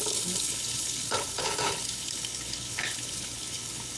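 Chopped onion dropped into hot oil in a pot, setting off a steady sizzle that starts at once. A few sharp clicks cut through it.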